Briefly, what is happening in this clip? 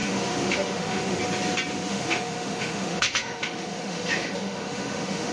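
Metal spatula and ladle scraping and clanking against a steel wok while stir-frying noodles.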